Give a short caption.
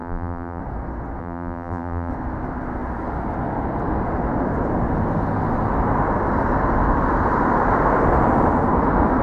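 Outdoor vehicle traffic noise.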